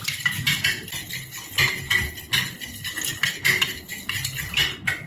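Metal utensil whisking egg yolk and yogurt in a ceramic bowl: quick, irregular light clicks and scrapes of metal against the bowl.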